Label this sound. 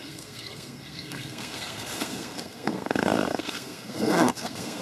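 leopard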